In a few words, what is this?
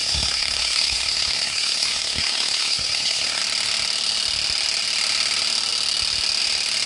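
impact wrench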